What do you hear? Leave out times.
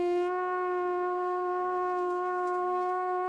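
One long note blown on a horn-like wind instrument.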